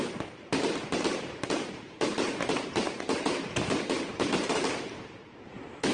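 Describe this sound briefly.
Aerial fireworks going off in rapid succession, launches and bursting shells with crackle, one report after another with hardly a gap.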